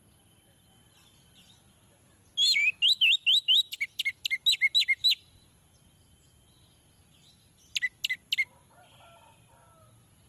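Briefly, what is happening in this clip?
Orange-headed thrush singing: about eight short bursts of fast, varied, high warbling phrases.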